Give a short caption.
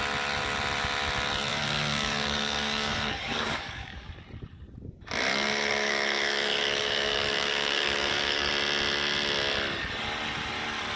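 Corded electric drill boring into a face-brick wall, drilling the holes for a satellite dish wall bracket. The motor runs in four long bursts with short stops between them, keeping a steady whine while it runs.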